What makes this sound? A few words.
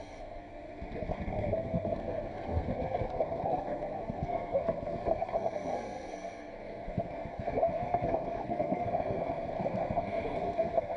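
underwater bubbles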